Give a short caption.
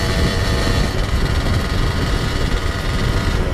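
Two-stroke scooter engine running under way, heard from the rider's seat with heavy wind rumble on the microphone.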